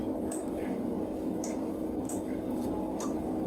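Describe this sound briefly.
Computer mouse clicking: about six faint, sharp clicks at irregular intervals over a steady low electrical hum.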